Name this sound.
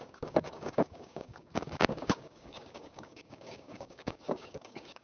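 handling noise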